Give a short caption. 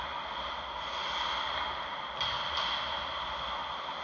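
Ice hockey rink during play: a steady hiss of rink noise and skating, broken by several sharp clacks of sticks and puck.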